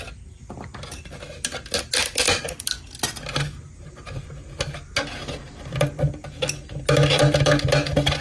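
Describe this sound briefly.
Tree supports being broken off a PLA 3D-printed watering can: sharp plastic cracks and clicks, with the hollow printed can knocking and rubbing as it is turned in the hands.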